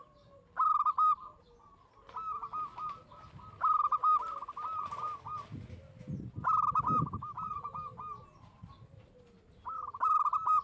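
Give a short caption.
Zebra dove (perkutut) singing.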